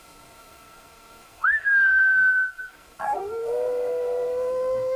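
A short, high whistle held for about a second, then, about three seconds in, a Chihuahua's long howl on one steady pitch.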